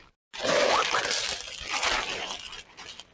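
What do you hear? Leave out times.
Crinkling and rustling of a bundle of small clear plastic bags of diamond painting drills being pulled out and handled, in uneven bursts.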